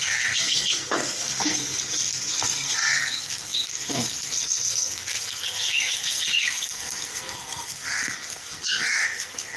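Birds chirping and calling in short bursts, with a quick run of chirps about halfway through and a few sharp knocks and clicks.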